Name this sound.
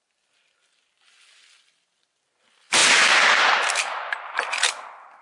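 rifle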